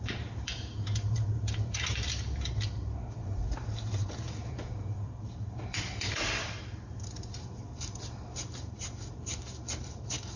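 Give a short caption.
Small metal hand tools working on an engine.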